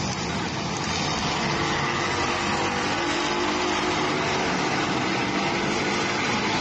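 Several stock cars racing past in a pack, their engines running hard together in a loud, mixed drone that swells about one and a half seconds in.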